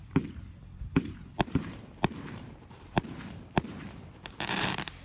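A 16-shot 500-gram firework cake firing: about nine sharp bangs at irregular spacing as its shots launch and burst overhead, with a short rush of noise about four and a half seconds in.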